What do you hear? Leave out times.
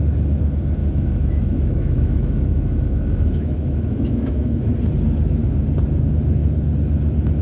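Log truck's diesel engine running at a steady drone with road rumble, a few faint clicks scattered through.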